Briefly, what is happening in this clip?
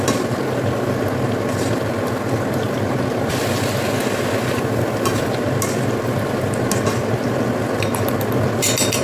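Diced bacon sizzling in a nonstick pan, with a spatula scraping and knocking against the pan as the food is stirred and tossed.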